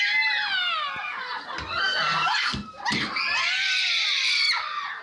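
A person screaming: two long, high-pitched screams that fall in pitch. The first fades about a second in and the second runs from about three seconds in until near the end, with a couple of knocks between them.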